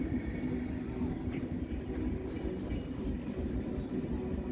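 Passenger train rolling on the tracks of a railway bridge: a steady low rumble.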